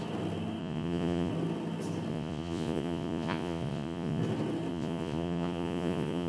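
A steady low hum with a faint hiss underneath and a few faint ticks.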